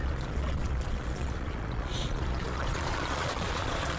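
Shallow seawater sloshing, with wind rumbling on the microphone. There is a single thump just under a second in, and the water noise swells about three seconds in.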